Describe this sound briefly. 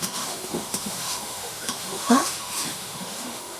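Metal spatula stirring and scraping chicken curry in a black kadai, with irregular clinks against the pan over a steady sizzle as the chicken and potatoes fry in the spices.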